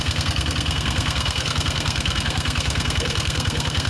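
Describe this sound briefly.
Small engine of a water pump draining the pond, running steadily with a rapid, even beat.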